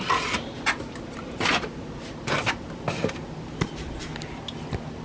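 Foam takeout clamshell containers being handled, a series of short scraping rubs of the foam lids, with one sharp click a little under four seconds in.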